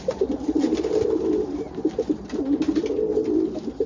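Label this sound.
pigeon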